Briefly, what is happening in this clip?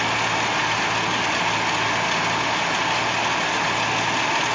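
Rice combine harvester's diesel engine running loudly and steadily while the machine unloads grain through its auger, a constant heavy machinery drone with a steady low hum.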